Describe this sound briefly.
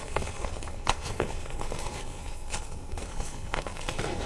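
Reformed gym chalk chunks crushed and crumbled between the fingers over a heap of loose powder: a continuous run of soft crunches and crackles.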